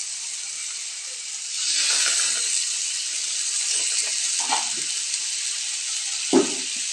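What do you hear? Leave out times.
Tomato and onion sauce sizzling steadily in a nonstick frying pan, thinned with a little water.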